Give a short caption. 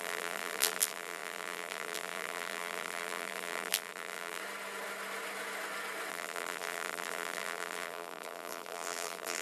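Drill press running with a steady motor hum while its bit cuts into a workpiece.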